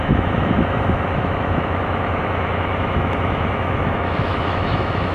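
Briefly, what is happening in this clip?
MÁV class M41 diesel-hydraulic locomotive's engine running steadily as it pulls a passenger train away from the station.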